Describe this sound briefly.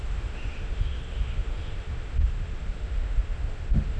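Outdoor ambience: an uneven low rumble on the microphone, with a few short, high bird chirps scattered through it.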